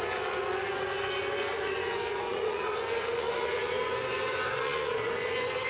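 A pack of mini sprint race cars at racing speed, their engines making a steady overlapping whine whose pitch slowly rises and falls as they go around the track.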